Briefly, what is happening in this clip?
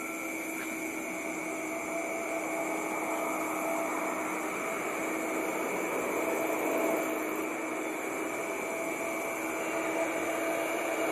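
Twin-engine jet airliner approaching to land.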